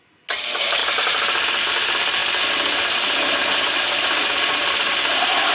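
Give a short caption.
Metal lathe running while a 3/8-inch twist drill bores into spinning brass bar stock, a loud steady cutting noise.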